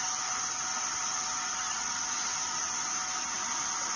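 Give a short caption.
Steady machinery noise from a PCB router production line: a constant high hiss with steady whining tones underneath, unchanging while the robot arm loads and unloads the boards.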